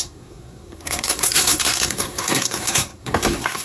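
Clear plastic packaging on scrapbook sticker and die-cut packs crinkling as the packs are handled, starting about a second in after a short pause.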